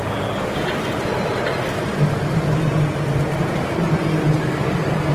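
Radio-controlled model cement mixer truck running, a steady low engine-like hum that grows louder and pulses from about two seconds in, over the din of a busy exhibition hall.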